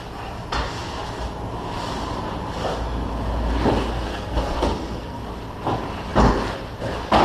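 Grapplers' bodies shifting and scuffing on a training mat, with a few short thumps; the two loudest come near the end, about a second apart.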